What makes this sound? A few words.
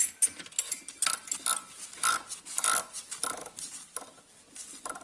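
metal tapping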